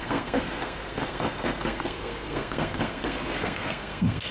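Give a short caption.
A 4B graphite pencil flicking short strokes on hot-press watercolour paper.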